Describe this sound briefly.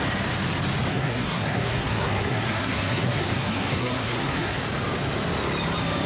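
Steady street traffic noise: many motorcycle engines and some car engines running together in a constant din.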